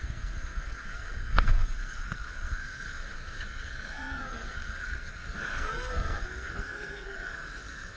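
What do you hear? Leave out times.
Elephants wading through a river, with water sloshing and swirling around their legs and low rumble on the microphone.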